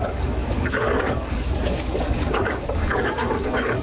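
Freshly boiled pasta being drained: hot water pouring and splashing off it in several uneven surges.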